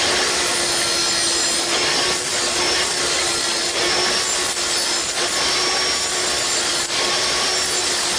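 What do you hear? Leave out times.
Corded angle grinder with a 40-grit ceramic flap disc grinding the cutting edge of a steel lawn mower blade to sharpen it. A steady high motor whine runs over a harsh grinding hiss.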